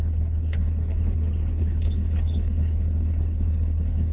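Steady low engine drone of a tour bus, heard from inside the bus, with a few faint clicks over it.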